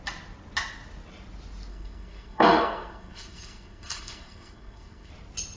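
A plane blade and its cap iron being taken apart with a screwdriver: a few light metal clicks, one louder sharp clunk about two and a half seconds in, then more light metallic clicks as the steel parts are handled.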